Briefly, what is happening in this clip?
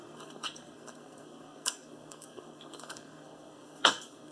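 Close-miked mouth sounds of eating mussels and shrimp: chewing and lip smacking in irregular wet smacks and clicks.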